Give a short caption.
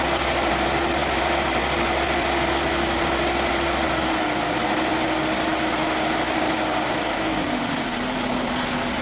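Narrow-aisle forklift truck's engine running steadily, its pitch stepping up and down as the mast lifts.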